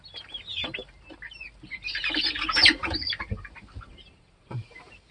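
Chickens chirping and clucking as they settle into the coop to roost: a run of short falling chirps, busiest about two to three seconds in, then dying down near the end.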